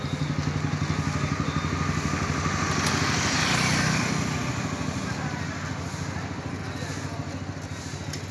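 Small motor-vehicle engine running with a steady, rapid low pulse, in street traffic. A passing vehicle swells up and fades about three to four seconds in.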